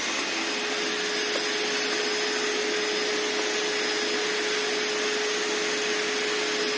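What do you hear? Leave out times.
A 5.5 kW CNC router spindle winds down.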